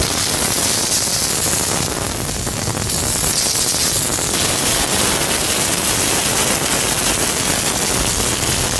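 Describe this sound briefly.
Meat sizzling as it fries in hot oil on a flat griddle.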